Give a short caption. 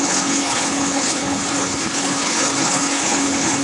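Twin outboard motors of a speedboat running steadily at speed, a constant drone with a strong low hum, over the rush of the wake and wind.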